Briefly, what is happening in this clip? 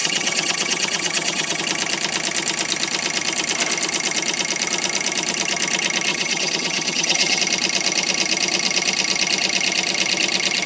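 Wilesco D430 live steam model engine running at speed, a rapid, even mechanical beat from its small steam cylinder and spinning flywheels.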